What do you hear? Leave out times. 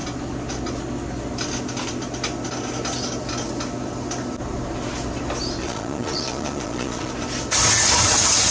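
Tortilla-wrapped rolls sizzling on a hot griddle pan, a fine crackling hiss.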